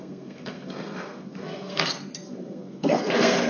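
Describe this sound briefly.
Hard plastic parts of a Davis Vantage Vue weather station being worked loose and handled on a wooden table.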